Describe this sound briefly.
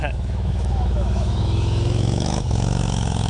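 Motorcycle riding past close by.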